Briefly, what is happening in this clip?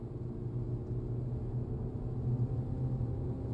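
Seat Leon Cupra 280's turbocharged 2.0-litre four-cylinder engine heard from inside the cabin, pulling hard and easing off through the gears and corners, its pitch rising and dropping again and again.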